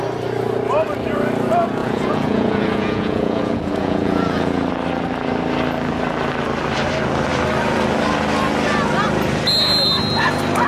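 Scattered voices calling out on a football sideline during a play, over a steady low engine drone. A referee's whistle blows briefly near the end as the play ends.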